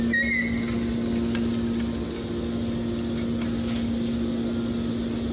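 Hydraulic scrap-metal baler running with a steady hum while its ejection ram pushes a pressed bale of metal turnings out of the chamber. A few brief high squeaks sound near the start.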